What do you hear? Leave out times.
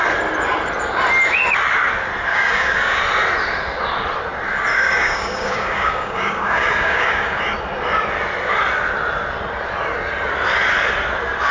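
Many birds calling at once in a steady, dense chorus, with a few thin high notes now and then.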